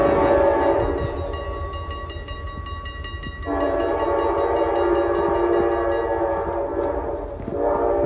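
Amtrak locomotive's K5LA five-chime air horn blowing a chord as the train moves away. The horn drops back after about a second, comes in strongly again about three and a half seconds in, and sounds once more after a short break near the end. Over the first two-thirds there is a fast, even ringing of the grade-crossing bell.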